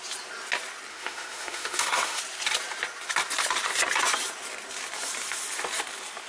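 Paper instruction leaflet being unfolded, folded and handled: rustling in short bursts, loudest about two and three and a half to four and a half seconds in, with light clicks and taps.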